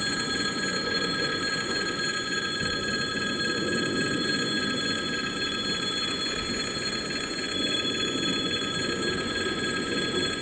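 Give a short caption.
Railway level-crossing warning bell ringing without a break, over the low rumble of a slow freight train's container wagons rolling past.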